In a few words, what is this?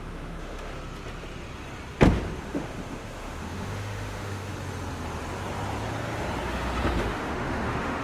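car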